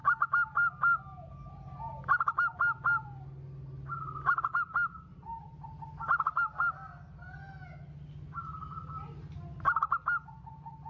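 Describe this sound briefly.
Zebra dove (perkutut) singing: phrase after phrase of quick rattling coos.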